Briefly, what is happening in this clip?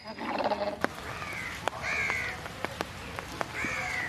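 A donkey braying.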